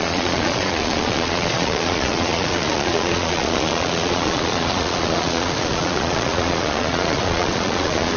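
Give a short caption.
Two-tier waterfall pouring over rocks into a pool: a steady, even rush of falling water.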